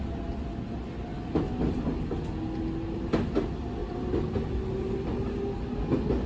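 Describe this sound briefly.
Onboard running sound of a JR 313 series 3000-subseries electric train: the Toshiba IGBT VVVF inverter and traction motors whine in tones that rise slowly in pitch as the train gathers speed, over a steady wheel rumble.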